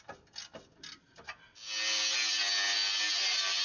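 Metal being cut off a bumper at a rusted rivet. First come short rasping strokes, about four a second. About two seconds in, a power tool starts cutting loudly and steadily with a whine.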